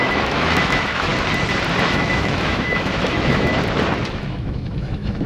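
Car driving slowly over a rough dirt and gravel track: a dense, noisy rumble of tyres, stones and suspension, with a faint steady whistle over it for the first few seconds. About four seconds in, the sound thins and drops a little in level.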